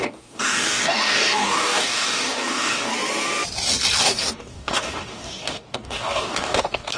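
A cordless drill runs for about three seconds, its motor pitch rising and falling as it drives the electrical panel cover's screws. It is followed by a series of clicks and knocks.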